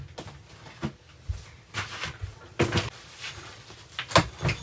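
A string of sharp knocks and clunks, about six, from bags, a box and camper fittings being handled at the door. The loudest are two close together near the end.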